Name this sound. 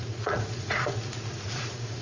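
spatula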